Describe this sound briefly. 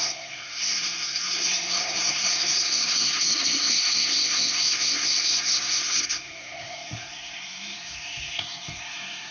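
Handheld rotary tool running with a steady whine while its small abrasive wheel grinds and smooths a green carving-wax model with a hissing scrape.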